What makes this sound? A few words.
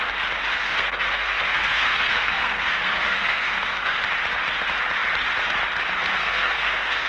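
crowd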